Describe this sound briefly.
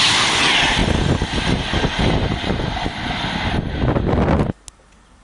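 A high-speed express passenger train passes through the platform close by, a loud rush of air and wheel noise with a rhythmic beat as the carriages go past.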